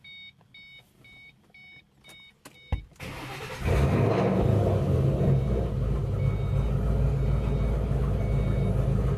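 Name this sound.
car engine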